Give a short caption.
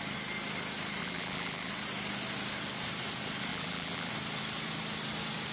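Wood-Mizer LT35 hydraulic sawmill running steadily, its engine and band blade at a constant pitch as it saws a squared log.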